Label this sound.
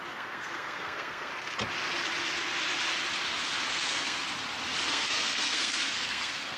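car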